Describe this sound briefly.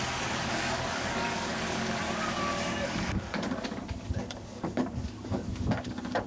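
Engine of a Mercedes motorhome running steadily as it drives over a field.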